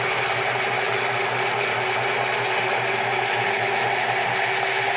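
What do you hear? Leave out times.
Countertop blender motor running steadily as it blends eggs, garlic and oil into garlic mayonnaise.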